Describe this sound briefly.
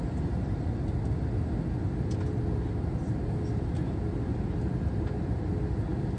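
Steady airliner cabin noise on approach to landing: a loud, even low rumble of engines and rushing air, with a faint steady hum running through it.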